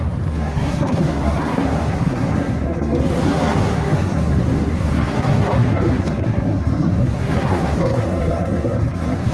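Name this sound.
sea waves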